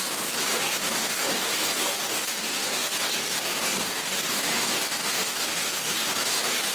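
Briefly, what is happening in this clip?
Hailstorm: hail and heavy rain falling steadily, a dense even hiss of countless small impacts on the lawn, pavement and parked cars.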